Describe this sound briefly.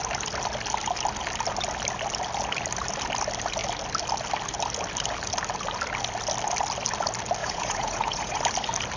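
Small garden fountain, water trickling and splashing steadily over rocks and terracotta pots.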